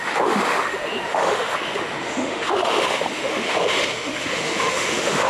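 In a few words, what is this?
wading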